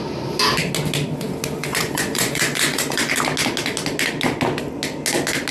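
Quick, irregular crisp clicks and snaps, about four or five a second, as pomegranates are broken apart by hand and their arils pulled loose into a plastic basin.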